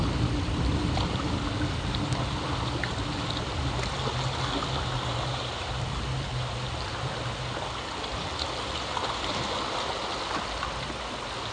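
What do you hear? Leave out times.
Sea waves washing against a rocky cliff in a steady, continuous wash of surf.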